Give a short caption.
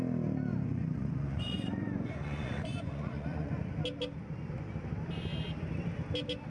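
A crowd of motorcycles and scooters running together at low speed in a procession, with horns tooting on and off and people's voices shouting over the engines.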